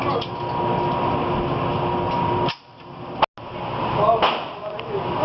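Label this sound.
rifle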